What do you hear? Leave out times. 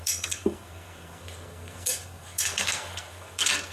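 Torque wrench ratcheting and a steel socket clinking on bolts as a steel torque plate is drawn down onto an engine block: clusters of quick sharp metallic clicks with short pauses between them.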